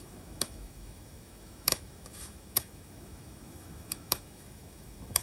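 Pages of a small paper magazine being flipped by hand, giving several faint, sharp clicks at irregular spacing as the pages snap past the thumb, over near silence.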